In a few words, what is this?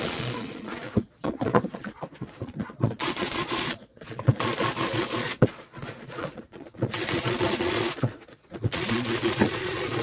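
drill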